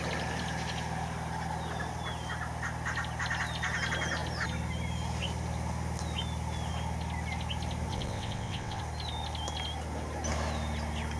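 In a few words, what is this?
bird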